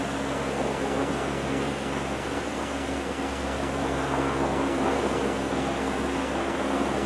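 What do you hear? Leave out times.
An engine running steadily at a constant pitch, over a continuous rushing noise.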